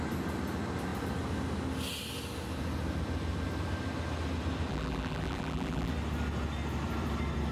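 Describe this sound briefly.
Freight train rolling past with mid-train Norfolk Southern diesel locomotives going by: a steady, loud low engine rumble over the noise of wheels on the rails.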